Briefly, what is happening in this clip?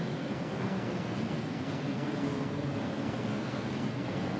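Many demolition-derby compact cars' engines running and revving at once, a loud, continuous din whose pitch keeps rising and falling as the drivers rev.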